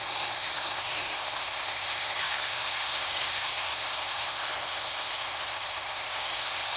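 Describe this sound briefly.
Sawmill band saw running and cutting through a rain tree log: a loud, steady high-pitched hiss and whine from the blade in the wood.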